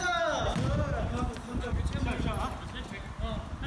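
Basketball play on a wooden gym court: sneakers squeaking on the floor and the ball bouncing, with a sharp knock just under a second in.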